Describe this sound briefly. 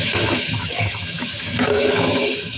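Metal spoon stirring thick coconut-milk porridge with glutinous rice balls in a pot, the mixture sloshing, with several sharp clinks of the spoon against the pot.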